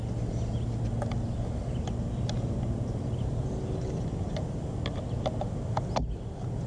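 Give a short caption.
A steady low motor-like rumble in the background, with scattered sharp plastic clicks and knocks as a replacement hatch release switch and its wiring are handled and fitted into the tailgate handle trim.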